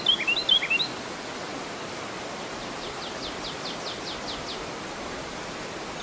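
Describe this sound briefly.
Steady rush of river water spilling over a low dam weir into rapids.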